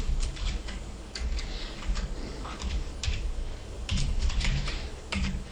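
Computer keyboard typing: faint keystroke clicks in short runs with brief pauses between them.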